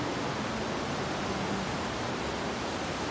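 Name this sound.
waterfall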